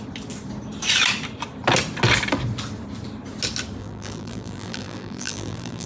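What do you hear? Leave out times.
Scattered metallic clicks and knocks of a pneumatic framer's point driver being handled as flexi-point nails are loaded back into its magazine and the tool is set against the table.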